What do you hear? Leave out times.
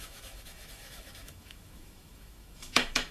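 Dry-erase marker writing on a small whiteboard: faint rubbing strokes.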